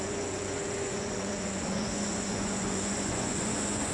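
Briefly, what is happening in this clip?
An E-flite Apprentice S trainer's electric motor and propeller drone steadily in flight, heard from on board with air rushing over the microphone.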